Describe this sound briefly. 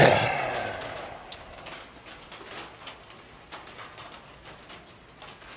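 Steady high-pitched chorus of night insects.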